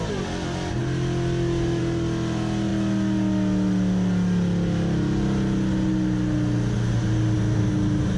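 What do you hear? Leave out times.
Race truck's engine heard from inside the bare cab while driving.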